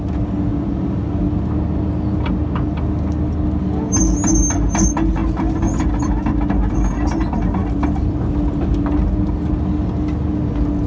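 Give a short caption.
Kobelco excavator running steadily under load, heard from inside the cab, as the bucket digs out stumps and roots.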